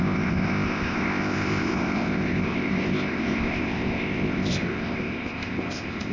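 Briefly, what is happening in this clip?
Automatic car wash tunnel machinery running: a steady, rumbling noise.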